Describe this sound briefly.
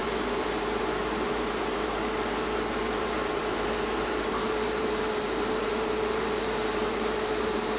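Belt-driven grain hammer mill with a cyclone outlet winding up to speed.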